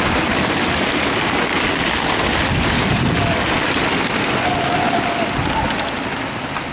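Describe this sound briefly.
A pack of mountain bikes rolling past over a loose dirt and gravel track, with tyre noise and wind buffeting the microphone.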